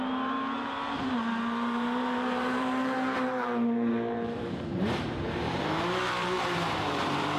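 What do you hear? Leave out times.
Hill-climb race car engines at full throttle, several cars one after another, revving up through the gears and dropping in pitch as they lift off and shift.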